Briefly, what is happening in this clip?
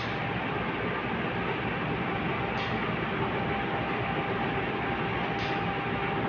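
Diesel-electric locomotive engine running steadily at close range.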